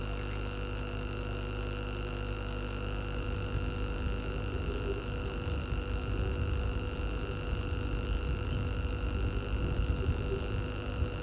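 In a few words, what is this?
electrical hum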